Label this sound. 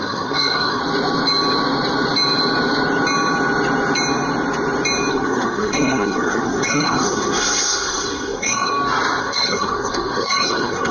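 diesel locomotive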